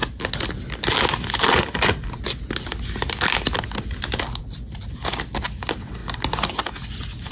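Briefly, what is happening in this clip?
The foil wrapper of an NBA Hoops trading-card pack being torn open and crinkled by hand.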